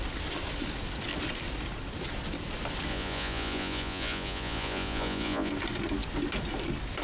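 Gerbils and their pups scurrying and scratching through loose wood-shaving bedding in a plastic tank. It makes a steady light patter of many small scratches and rustles.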